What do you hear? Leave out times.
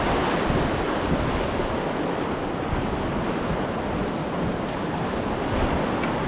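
Whitewater river rapids rushing steadily, with wind buffeting the microphone.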